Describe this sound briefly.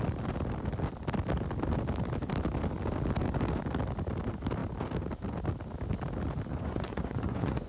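A car driving at speed on a rain-soaked highway: a loud, steady rush of tyre and wind noise, with wind buffeting the microphone.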